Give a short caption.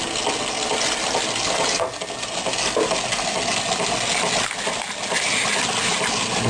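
Meccano-built Stirling engine running, its metal cranks, linkages and gears clicking and rattling steadily as it drives a geared Ferris wheel.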